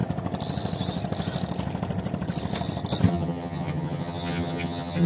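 Fishing boat's engine running steadily with a fast, even low throb, and a brief thump about two and a half seconds in.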